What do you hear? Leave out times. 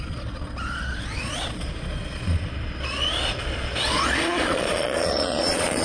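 Brushless-converted MCD W5 RC car's electric motor (TP Power TP5860, 1440 KV) whining as it accelerates, its pitch rising.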